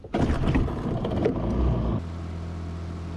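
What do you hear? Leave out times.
A string of loud, irregular knocks and scrapes.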